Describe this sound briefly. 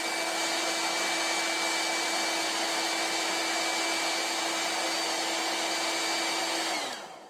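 Hair dryer running, first at a lower speed.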